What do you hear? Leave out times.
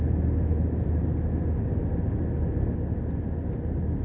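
Airbus A320 jet engines running at climb power, heard inside the cabin as a steady deep rumble and rush of air with faint steady tones humming through it.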